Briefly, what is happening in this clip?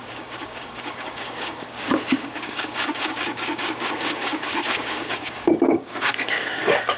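Dry spice blend shaken inside a lidded stainless steel mixing bowl: a rapid, steady rattling swish of granules against metal and plastic.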